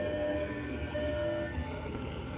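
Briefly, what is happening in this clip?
Incheon Subway Line 1 train heard from inside the car while it runs.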